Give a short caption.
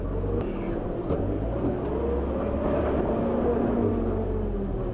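JCB Loadall 531-70 telehandler running, heard from inside its cab while it loads muck with the bucket.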